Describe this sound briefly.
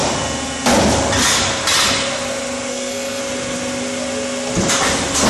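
VPS 2000 concrete block making machine running through its cycle.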